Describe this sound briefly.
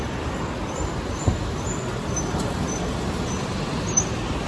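City street traffic: a steady rumble of passing cars and buses.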